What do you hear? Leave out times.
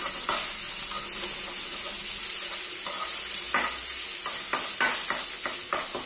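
Pork strips sizzling steadily in hot oil in a nonstick frying pan, stirred with a wooden spoon that scrapes and knocks against the pan at irregular moments.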